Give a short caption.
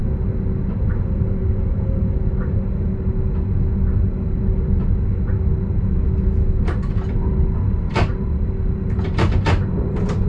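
Stadler RABe 515 'Mutz' electric multiple unit running, heard from inside the driver's cab: a steady rumble of the running gear with an electric motor whine.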